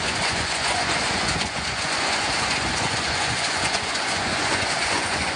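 Small hailstones and rain falling steadily on wet pavement: a dense, even hiss of many small impacts.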